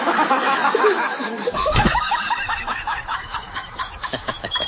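A person laughing in a run of short bursts, starting about one and a half seconds in, with a quick high twittering for a second or so in the middle.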